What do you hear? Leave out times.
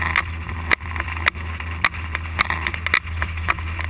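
SUV driving over desert sand dunes, heard from a camera mounted on its outside.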